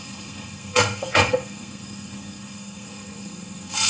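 Two sharp, ringing clinks of kitchen utensils a third of a second apart, then near the end hot oil starts to sizzle as chopped ginger drops into the karahi.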